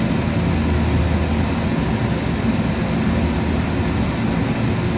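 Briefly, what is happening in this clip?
Steady low mechanical hum throughout.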